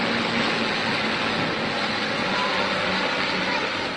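Zlin aerobatic trainers flying past in formation, their piston engines and propellers making a steady drone.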